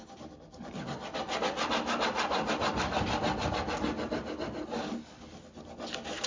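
Rub-on transfer being burnished onto a painted wooden bench with a hand-held applicator tool: rapid back-and-forth scraping strokes over the transfer sheet. The strokes ease off near the end, with a few sharper scrapes.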